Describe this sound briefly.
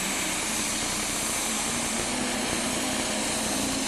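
Super stock pulling tractor's turbocharged diesel engine at full throttle, pulling the weight-transfer sled down the track.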